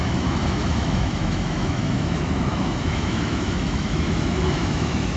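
A steady rushing noise from a fierce oxygen-fed fire at a hospital oxygen station, with wind buffeting the phone's microphone. There is no explosion or other sudden sound.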